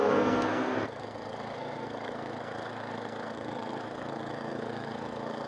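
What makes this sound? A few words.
snowplow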